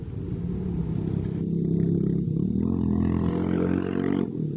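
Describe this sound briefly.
Motor vehicle engines going by on a road, in several swells that rise and fall in pitch as they rev and pass.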